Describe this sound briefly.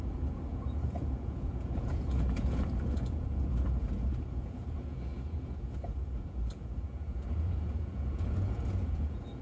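Ford Crown Victoria's V8 and road noise heard from inside the car as it pulls away from a stop.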